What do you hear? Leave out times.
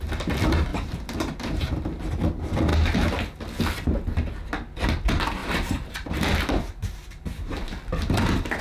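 Cardboard box being opened.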